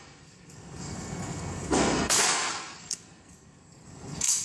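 Two gunshots about two seconds apart, each with a short reverberant tail in an indoor range, and a light click between them.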